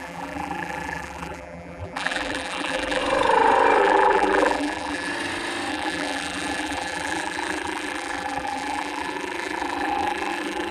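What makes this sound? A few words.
wood lathe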